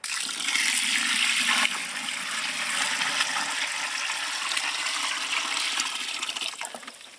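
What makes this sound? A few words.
pouring water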